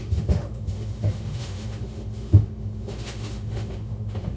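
A few short knocks and rustles as a cardboard box of frozen garlic Texas toast is handled and pulled from a freezer. The sharpest knock comes about two and a half seconds in, over a steady low hum.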